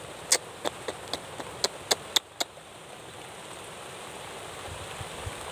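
Steady hiss of light drizzle, with a quick run of about eight sharp clicks starting about half a second in and stopping about two seconds later.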